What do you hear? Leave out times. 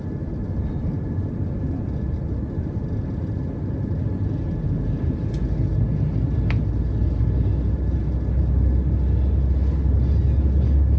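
Running noise of a passenger train heard from inside the carriage.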